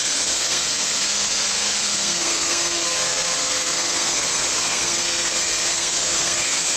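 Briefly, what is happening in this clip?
CNC router spindle running at 10,000 rpm, its 1/8-inch carbide spiral up-cut bit milling a DB9 port cutout in 1/8-inch 2024-T3 aluminum plate in shallow 0.020-inch passes. A loud, steady high whine and hiss with faint tones that shift as the cutter moves along the outline.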